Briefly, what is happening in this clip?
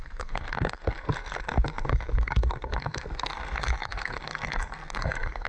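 Mountain bike rolling fast down a wet, muddy dirt trail in a heavy downpour: rain hiss packed with constant clicks and rattles from the bike over the rough ground, with low rumbles now and then.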